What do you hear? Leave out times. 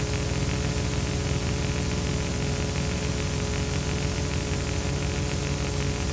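Steady hiss and electrical hum with no other sound: the noise floor of a silent home-movie transfer.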